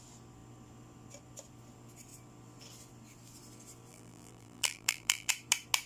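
Hard plastic toy teeth clicking in the hands: a quick run of six sharp taps in about a second, near the end, after a few faint handling ticks.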